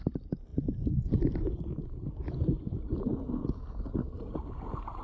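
Handling noise on the camera's microphone: a quick run of knocks in the first second, then uneven rumbling and scuffing as the camera is moved about with its lens covered.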